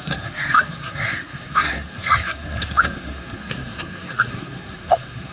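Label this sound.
francolin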